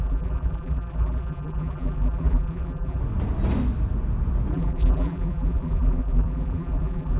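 Steady low machinery rumble, with two short knocks about three and a half and five seconds in.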